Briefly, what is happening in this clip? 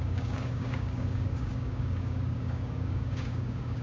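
Steady low hum of an unseen machine or appliance.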